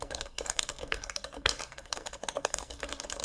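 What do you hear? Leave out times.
Fast, continuous typing on a Topre Realforce 86U keyboard with variable-weight Topre switches (rubber domes over springs), unlubed housings and lubed stabilizers.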